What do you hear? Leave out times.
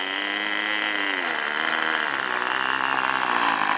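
Magnum XL .25 two-stroke glow engine of an RC model plane running at taxi throttle, its note dipping and rising several times as the throttle is worked. It grows louder as the plane comes close.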